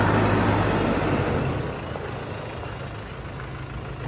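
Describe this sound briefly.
New Holland PowerStar 75 tractor's four-cylinder diesel engine running with a steady low hum.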